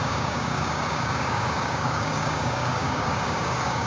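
Large vehicle engine running steadily, an even drone without revving.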